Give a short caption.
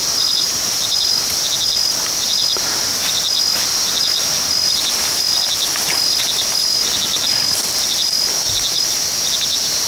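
Night-time insect chorus of crickets: a steady high trill.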